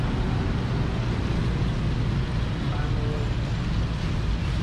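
Steady, low street traffic noise from passing motorbikes.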